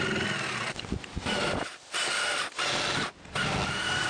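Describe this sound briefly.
Corded electric jigsaw sawing through a thick wooden slab, its motor running with a steady whine.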